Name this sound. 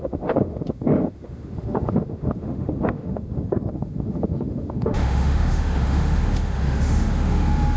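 car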